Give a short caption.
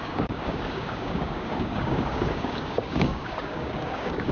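Sea water splashing and sloshing against a kayak's hull as it is paddled through choppy swell, with wind buffeting the microphone.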